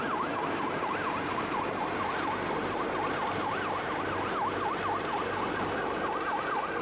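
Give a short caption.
AgustaWestland AW139 twin-engine helicopter flying low overhead: a rapid rotor beat with turbine whine.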